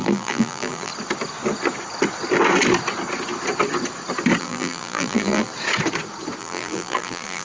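A puppy's paws and claws knocking and scraping on a plastic children's slide as it climbs the steps. The bumps are scattered and irregular, with a louder cluster about two and a half seconds in, over a faint steady chirr of insects.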